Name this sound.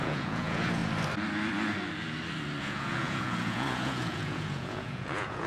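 motorcycle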